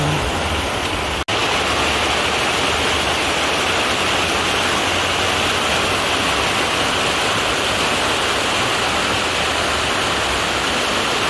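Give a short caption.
Shallow mountain river rushing over a rocky, stony bed.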